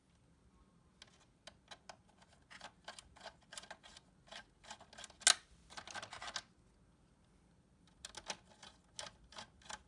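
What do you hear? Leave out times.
Irregular clicks, taps and light rattles of the plastic housing and small parts of a Philips portable CD player radio being handled and worked with a screwdriver during disassembly.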